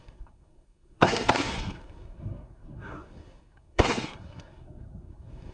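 Two single shots from an AR-15 rifle, about three seconds apart, each trailing off in a short echo.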